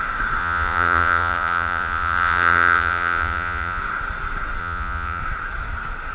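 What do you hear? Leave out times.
Steady rolling noise from a bicycle riding on 700x35 Nimbus Armadillo tyres.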